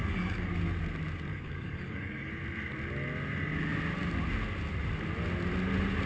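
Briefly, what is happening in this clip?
Snowmobile engine running at speed through deep snow, its pitch rising and falling again and again as the throttle opens and eases.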